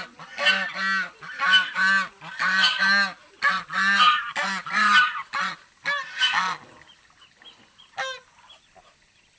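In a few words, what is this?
goose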